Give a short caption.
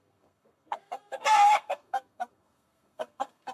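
Animal calls.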